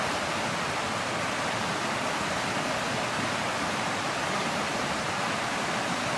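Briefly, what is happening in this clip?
Running water of a forest stream, a steady rushing hiss that does not change.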